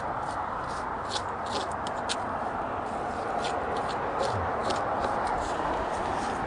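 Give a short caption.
A mason's trowel scraping and tapping mortar into the joints around a chimney's bricks, in a run of short scrapes and clicks. Under it runs a steady rush of background noise.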